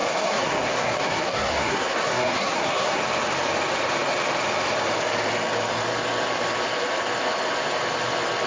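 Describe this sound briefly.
Handheld hair dryer switching on and running steadily, blowing over a freshly painted MDF plaque to dry the paint.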